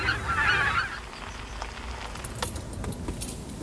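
A flock of wild geese honking, fading out about a second in. After that, a low steady rumble from a car rolling slowly along a dirt track, with a few faint clicks.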